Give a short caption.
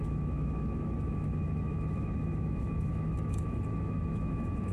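Airbus A319 jet engines at takeoff thrust, heard inside the cabin through the takeoff roll and lift-off: a loud, steady rush with several steady whining tones over it.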